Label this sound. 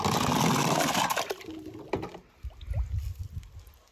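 splash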